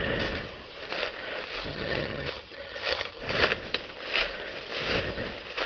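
Footsteps pushing through dense dry grass and brush: leaves, stalks and twigs rustling, crunching and crackling in an irregular run of scrapes and snaps.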